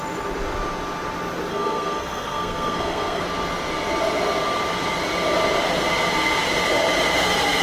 Houjing Station, kaohsiung - Houjing Station
Houjing Station, In the MRT platform, Waiting for the train, Sony PCM D50
高雄市 (Kaohsiung City), 中華民國, 5 April 2012, ~14:00